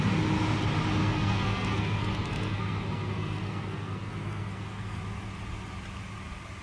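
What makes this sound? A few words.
vehicle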